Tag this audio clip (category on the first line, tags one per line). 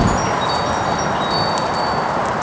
Soundscapes > Other
chimes
clang
jangling
metal
noisy
wind
wind-chimes
windchimes
windy